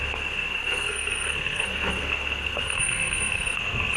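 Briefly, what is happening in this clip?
Scattered clicks and crunches of rocks and gravel under a Jeep Grand Cherokee's tyres as it crawls down a rocky slope, over a steady high-pitched whine and a low rumble.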